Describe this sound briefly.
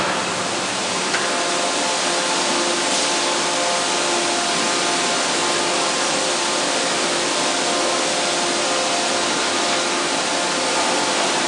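C86Y fully hydraulic die forging hammer striking a red-hot workpiece.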